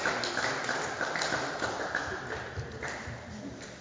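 Table tennis rally: the plastic ball clicking off bats and table about three times a second, ending about three seconds in.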